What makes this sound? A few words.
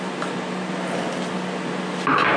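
chainsaw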